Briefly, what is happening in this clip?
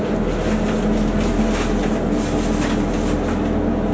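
Water running from a kitchen sink tap in spells, with dishes and utensils knocking against the sink and each other, over a steady low hum.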